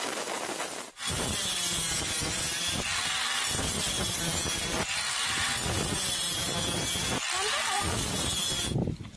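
Electric angle grinder with a flap disc grinding a steel knife blade, faint and steady with a high whine, broken by a few short gaps; it stops near the end.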